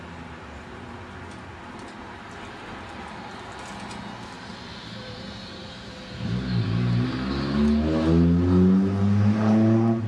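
Motor of a motorized rolling recliner running steadily, then about six seconds in getting much louder and revving up and down several times in pitch, easing off briefly and revving again near the end.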